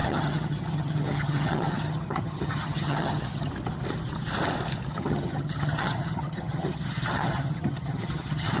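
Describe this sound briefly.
Water being bailed out of a shallow muddy pool with a plastic bucket.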